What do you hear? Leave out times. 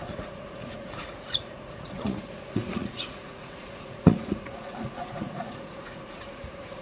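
Silicone pastry brush spreading oil over a metal cake pan: soft brushing with light knocks and ticks from the pan.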